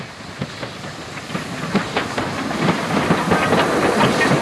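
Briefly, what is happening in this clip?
LBSCR A1X Terrier 0-6-0 steam tank engine hauling a train of carriages passes by.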